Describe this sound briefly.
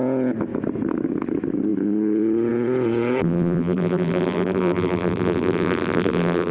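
Rally cars driven hard on a stage, engines revving up and dropping again and again through gear changes and corners, in several short clips one after another.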